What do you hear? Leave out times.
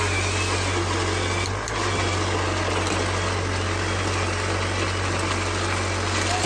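Electric countertop blender running under load, pureeing ripe papaya chunks into juice.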